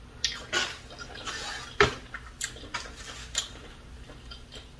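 Small clicks and rustles of hands handling food at a table set with bowls and foam takeout containers, with one sharper knock about two seconds in.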